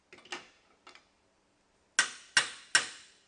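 A few light metallic clicks, then three sharp metal-on-metal strikes about a third of a second apart, each ringing briefly.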